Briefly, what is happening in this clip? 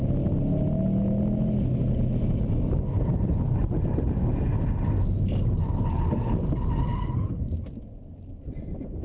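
Subaru WRX's turbocharged flat-four engine heard from inside the cabin, revving up and falling back again and again under hard driving through the course.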